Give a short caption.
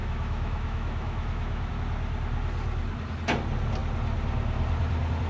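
Narrowboat's 1.5 BMC diesel engine running steadily under way, getting gradually louder.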